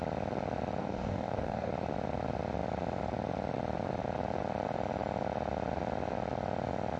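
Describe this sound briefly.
Steady drone of a small aircraft's engine and propeller with wind rush, heard from on board in flight.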